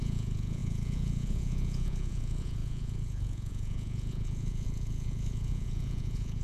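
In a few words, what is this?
motorcycle engine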